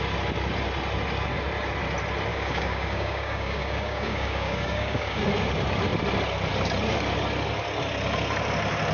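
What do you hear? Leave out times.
Tractor engine running under load, driving a Maschio Virat rotavator that churns dry soil, making a steady, loud mechanical din.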